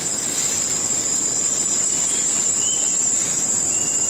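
Insects chirring in a steady, high-pitched, finely pulsing trill, with a few faint short high notes over it.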